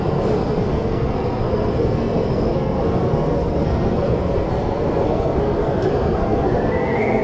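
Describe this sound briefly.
MTR Tseung Kwan O Line metro train pulling out of the platform behind glass screen doors.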